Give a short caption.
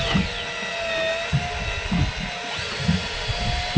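A motor whining steadily, its pitch sliding down and back up, over irregular low thumps.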